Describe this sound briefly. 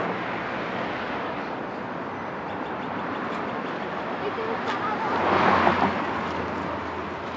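City street ambience.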